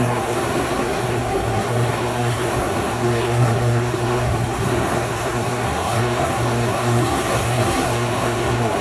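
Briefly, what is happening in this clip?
Turbo Commander's Garrett TPE331-10 turboprop engines running steadily on the ground, the five-blade MT propellers turning: an unbroken low propeller drone with a high turbine whine above it.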